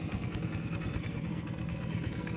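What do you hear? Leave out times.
Two-wheel hand tractor's single-cylinder diesel engine running steadily under load while ploughing a flooded rice paddy: a rapid, even chugging.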